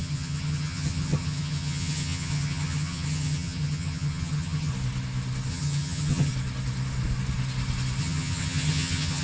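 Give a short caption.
SAMPO 2010 SR plot combine harvesting wheat: a steady engine hum with the whirr of its working machinery, growing louder as the combine comes closer.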